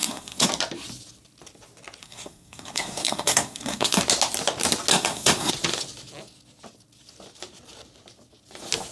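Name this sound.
paper wrapping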